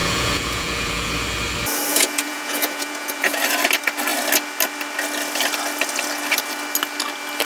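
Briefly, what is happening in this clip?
Kitchen sounds of cooking instant noodles.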